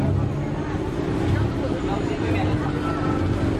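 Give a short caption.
Street market ambience: indistinct background voices over a steady low rumble.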